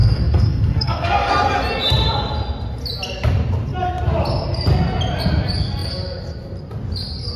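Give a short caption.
Indoor volleyball being played in a large echoing gym: several sharp ball strikes and bounces, with players' voices calling and shouting in between.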